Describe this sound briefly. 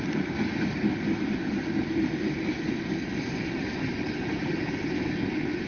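Freight train of tank cars rolling past: a steady rumble of steel wheels on the rails.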